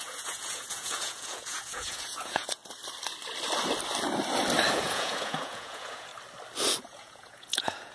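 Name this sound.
dog splashing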